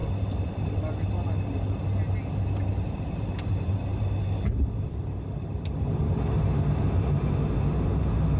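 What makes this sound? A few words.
turboprop aircraft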